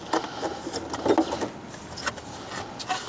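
Sparse light clicks and knocks of hard plastic speaker-housing parts being handled and pulled apart, with one louder knock a little under one and a half seconds in.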